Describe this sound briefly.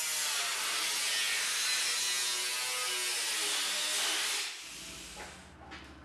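Angle grinder cutting through the old truck cab's sheet metal.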